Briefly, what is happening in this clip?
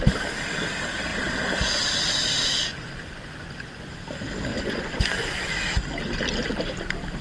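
Scuba diver breathing through a regulator, heard underwater through a camera housing.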